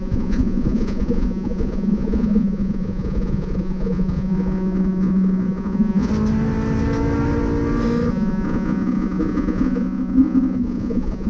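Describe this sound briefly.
Honda Civic Type R EP3 race car's four-cylinder engine heard from inside the cabin at full throttle, its note climbing slowly through the revs.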